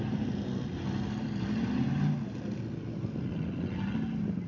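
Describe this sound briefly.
Two-wheel-drive Chevrolet Silverado mud truck's engine revving up and down as the truck churns through deep mud.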